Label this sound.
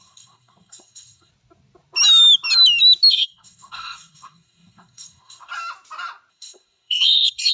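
magpie-robin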